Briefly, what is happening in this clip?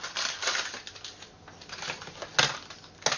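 Thin plastic toy packet crinkling and crumpling as hands tear it open and pull out the wrapped contents. There is a long stretch of dense rustling.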